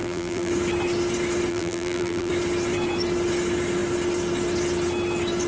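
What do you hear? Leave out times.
CNC lathe cutting 304 stainless under flood coolant, with a steady spray hiss throughout.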